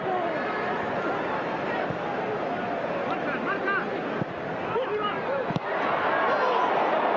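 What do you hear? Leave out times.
Football stadium crowd noise: many spectators shouting and calling at once, rising and falling with the play.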